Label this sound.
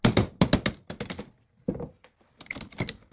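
hammer and punch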